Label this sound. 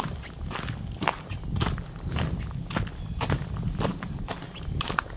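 footsteps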